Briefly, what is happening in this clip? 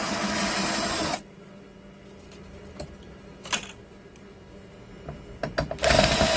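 Cordless drill-driver unscrewing the fixing screws of a TV's power board and its sheet-metal bracket, in about six short runs of motor whine.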